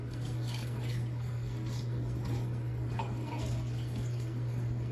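Water poured slowly from a glass measuring cup into a crock pot, trickling and splashing onto a seared chuck roast, over a steady low hum.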